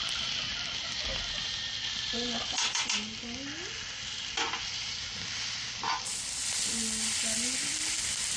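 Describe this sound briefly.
Food frying in a large flat black pan over a wood fire, sizzling steadily, while a metal spatula stirs and scrapes it, clinking sharply against the pan.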